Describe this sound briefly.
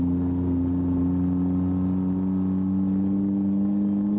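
Jeep engine pulling uphill, heard from inside the open-top jeep. Its steady drone over a low rumble rises slowly in pitch as it climbs.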